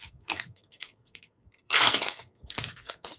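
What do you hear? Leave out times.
Plastic trading-card pack wrapper crinkling and being torn open by hand.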